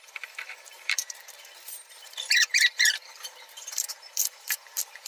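Hands scraping and scooping wet dosa batter around a stone grinding mortar, giving sharp clicks and wet rubbing, with a quick run of short squeaks about two and a half seconds in.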